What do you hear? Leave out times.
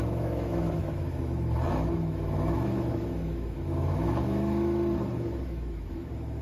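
2022 GMC Sierra 1500 AT4's 6.2-litre L87 V8 through GM's cat-back performance exhaust, heard at the tailpipes.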